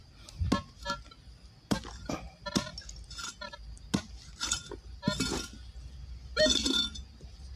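Small metal hand hoe chopping into dry, stony soil: a series of sharp strikes and clinks, roughly one a second, as the blade hits earth and stones.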